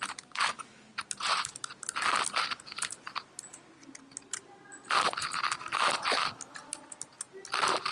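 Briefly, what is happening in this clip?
Computer keyboard typing in short irregular bursts of keystrokes.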